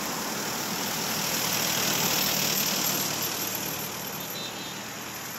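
Cars driving past on a road, engine and tyre noise that swells to a peak about two and a half seconds in and then fades away.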